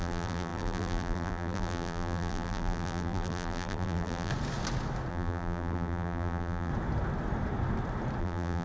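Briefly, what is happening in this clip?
Rain pelting a moving car, heard from inside the cabin: a steady rushing noise with many sharp taps of drops striking the windshield.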